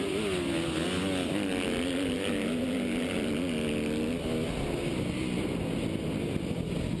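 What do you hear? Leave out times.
Honda CRF250 motocross bike's single-cylinder four-stroke engine running hard under the rider, its pitch rising and falling as the throttle opens and closes and gears change.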